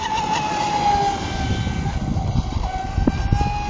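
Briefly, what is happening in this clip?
Electric motor of a radio-controlled mono speedboat running flat out on a 4S LiPo pack, a high steady whine that wavers slightly in pitch as the boat runs across the water.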